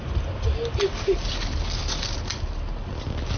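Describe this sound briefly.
Scissors snipping mint stems.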